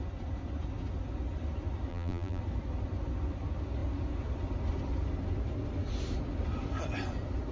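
Steady low drone of the Volvo D13 diesel engine and road noise inside the cab of a 2013 Volvo VNL day cab truck driving on the road.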